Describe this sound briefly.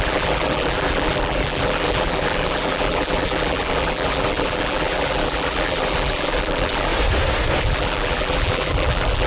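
Steady rain falling.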